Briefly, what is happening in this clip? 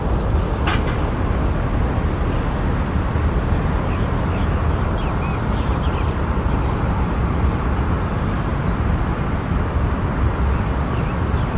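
Steady road-traffic rumble from nearby bridge traffic.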